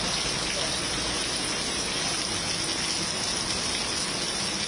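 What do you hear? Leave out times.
Heavy monsoon rain pouring onto a wet road, a steady, even hiss of rain on pavement.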